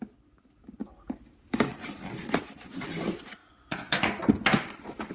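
Cardboard toy box being cut and pried open by hand: a sharp click, then two spells of scraping and tearing cardboard with small knocks, about one and a half seconds in and again about three and a half seconds in.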